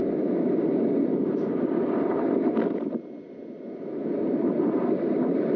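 Whitewater rapid rushing, heard from a camera on a kayak running it: a loud, steady, muffled rush of water that drops off briefly about two and a half seconds in and then builds back.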